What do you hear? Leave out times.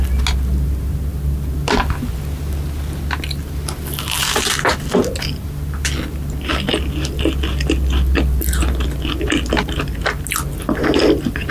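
Close-miked crunching and chewing of a cookie choux, its crisp cookie crust crackling.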